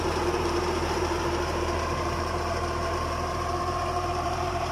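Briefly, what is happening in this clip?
Tractor engine running steadily under load while driving a rotary tiller through the soil.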